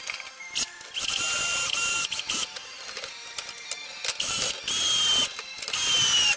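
A small power tool's motor, such as a cordless ratchet, runs in about five short bursts with a high whine, the longest lasting about a second.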